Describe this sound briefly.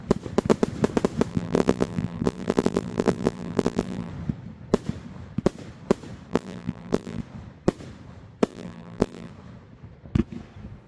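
A 318-shot Corona Killer 2.0 firework cake firing.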